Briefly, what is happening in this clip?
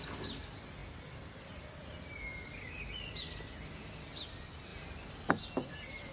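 Birds chirping and singing in short, quick repeated phrases over a steady outdoor background.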